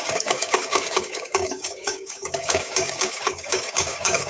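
Metal wire whisk beating thick chocolate cake batter in a glass bowl, the wires clicking against the glass about four times a second, over a faint steady hum.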